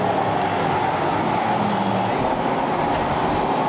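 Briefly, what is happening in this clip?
Chevrolet late model stock car's V8 engine running at a rumbling idle.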